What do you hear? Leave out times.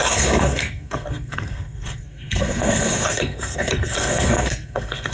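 Paper and craft materials being handled on a table.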